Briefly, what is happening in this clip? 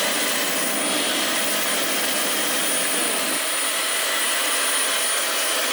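1962 AiResearch GTP 70-19 gas turbine starting and spooling up.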